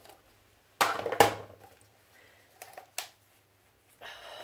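Hard plastic makeup containers and compacts clattering and clicking as they are handled. A loud cluster of knocks comes about a second in and two sharper clicks follow, with a brief rustle near the end.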